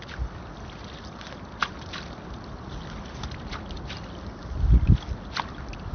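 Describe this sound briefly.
Wet fishing net being hauled by hand out of a hole in lake ice: water dripping and sloshing back into the hole, with scattered small clicks.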